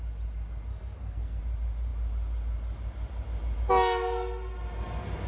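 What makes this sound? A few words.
train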